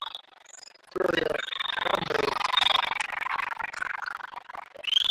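Volleyball players and spectators shouting and cheering as a rally ends in a point. A high whistle sounds near the end.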